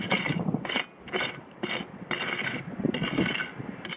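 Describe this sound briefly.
Prospecting pick chopping into hard, stony soil.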